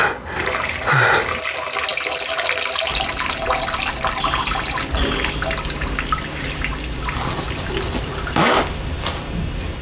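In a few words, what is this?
water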